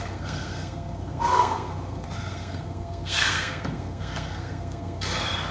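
A man breathing hard during Cossack squats, a sharp breath about every two seconds, over a faint steady hum.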